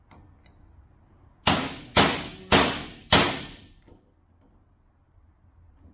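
Four ringing hammer blows about half a second apart on a steel socket, driving a tone ring down onto a differential carrier.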